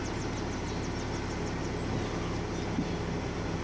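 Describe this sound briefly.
Steady low mechanical hum inside a car's cabin.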